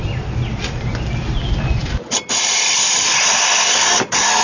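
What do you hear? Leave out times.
Cordless drill in reverse spinning a Yardworks reel mower's cutting reel against its bed knife to back-lap the blades with lapping compound: a steady, loud hissing grind.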